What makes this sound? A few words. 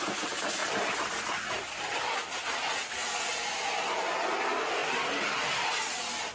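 hose spray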